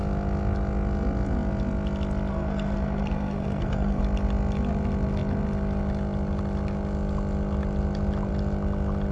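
Home espresso machine's pump running with a steady buzzing hum while espresso streams from the portafilter into the cup.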